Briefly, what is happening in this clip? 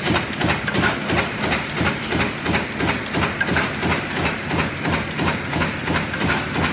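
High-speed aluminum fin press running continuously, its punch stamping aluminum foil strip into heat-exchanger fins in a fast, even rhythm of sharp clattering strokes.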